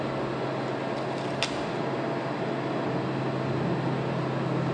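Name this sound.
masking tape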